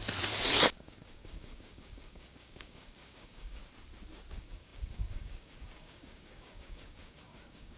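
Close handling noise: a loud rustle for about the first second, then faint scratching and rubbing as hands unhook a roach from a small jig and handle a small ice-fishing rod over the hole.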